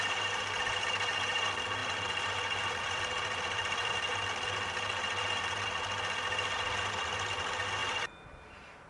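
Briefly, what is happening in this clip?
Small metal lathe running, its faceplate spinning as a hole is bored out.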